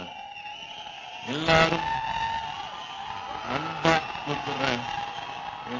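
A man speaking into a microphone over a PA, in a few short phrases with pauses between them.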